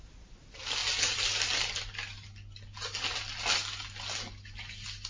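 Snack packaging crinkling and items being set down on a kitchen counter, in irregular bursts starting about a second in, over a low steady hum.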